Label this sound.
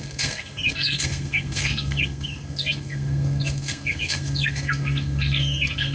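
birds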